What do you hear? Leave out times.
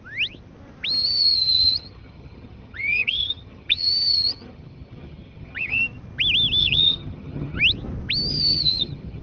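A sheepdog handler's whistled commands to a working border collie.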